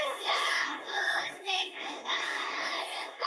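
A group of children singing a Ganesh devotional hymn together in short phrases with brief breaks between them.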